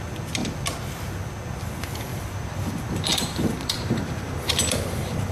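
Steel C-clamp being screwed down on a brake caliper to push the caliper piston back, giving a few light metallic clicks and clinks, several close together in the second half.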